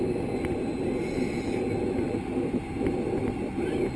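Steady roar of a jet airliner's turbofan engines and rushing air, heard inside the passenger cabin during the low final approach to landing.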